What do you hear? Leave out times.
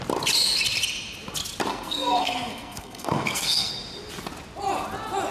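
A tennis rally.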